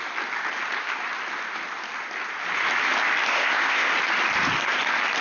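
Audience applauding, growing louder about two and a half seconds in.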